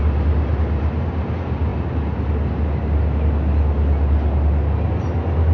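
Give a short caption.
EMD 645-series diesel engine of an MZ locomotive idling, a steady low rumble.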